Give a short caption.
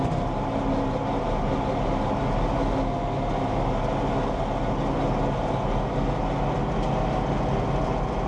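Tractor engine running steadily under load, driving a New Holland 719 trailed forage harvester as it picks up and chops grass, heard from inside the tractor cab. A faint steady whine sits over the engine's drone.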